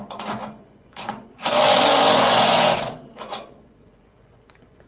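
Hand-held power drill running a step drill bit into the smoker's sheet-steel wall, widening the hole for a probe grommet. It comes in trigger bursts: a short burst, a brief blip, then about a second and a half of steady drilling, and a couple of short bursts near the end.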